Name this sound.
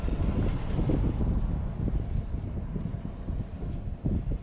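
ute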